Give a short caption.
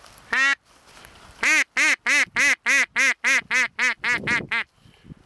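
Mallard-type duck quacking: three single quacks.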